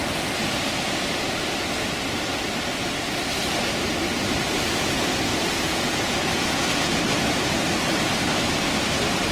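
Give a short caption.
Ocean surf breaking against jagged black lava rock: a steady rushing wash that swells and ebbs as each set of waves comes in.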